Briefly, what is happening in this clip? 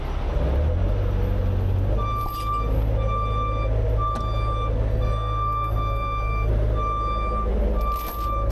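Heavy diesel engines running steadily.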